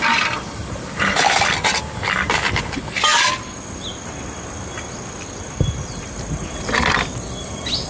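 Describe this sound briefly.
A knife cutting small green shikuwasa citrus on a wooden plate.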